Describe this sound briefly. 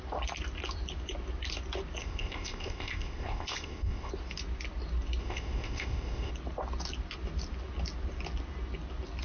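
Close-miked eating: a person bites and chews with many small wet and crunchy clicks.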